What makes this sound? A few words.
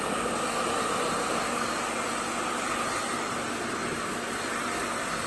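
hair dryer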